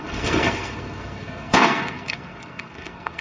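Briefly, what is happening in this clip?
A motorhome's engine grows louder as it drives past.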